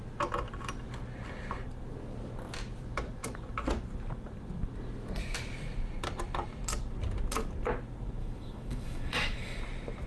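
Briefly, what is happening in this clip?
Light irregular clicks and taps of a small screwdriver and screws as the cooler's screws are undone from the back of a graphics card, with small screws set down on a wooden desk and a few brief scraping sounds.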